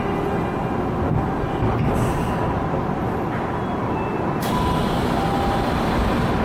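Interior noise of a Tokyu 5000-series subway train coming to a stop at an underground station, with a few low thumps. About two-thirds of the way through there is a sudden hiss as the doors open.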